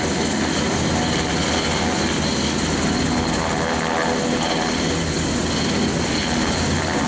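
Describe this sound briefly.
Sikorsky Black Hawk military helicopter hovering low close by, its twin turboshaft engines whining over a steady rapid beat of the main rotor.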